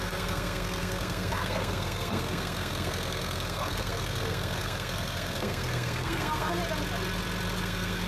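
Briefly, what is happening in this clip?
Tow truck engine running steadily while its crane holds and lowers a car.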